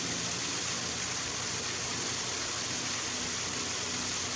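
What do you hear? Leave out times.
Waterfall cascading over a rock ledge into a pool: a steady, even rush of falling water.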